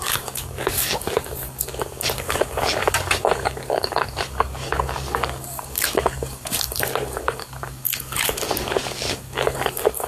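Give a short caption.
Close-miked mouth sounds of a person biting and chewing soft banana: many irregular short clicks and smacks, over a steady low hum.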